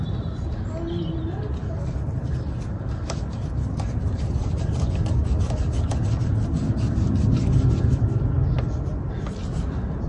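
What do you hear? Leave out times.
Flat-head screwdriver turning the grub screw back into a motorcycle's rear brake caliper: the blade scrapes and ticks in the screw's slot.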